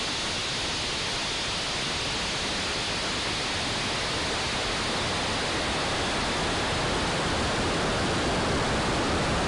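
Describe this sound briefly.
Loud rush of air over the rocket's onboard camera microphone as it climbs.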